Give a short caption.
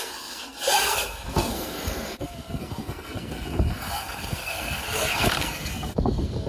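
Sur-Ron electric dirt bike motors whining, the pitch rising and falling with the throttle as riders ride and jump, with surges of rushing noise.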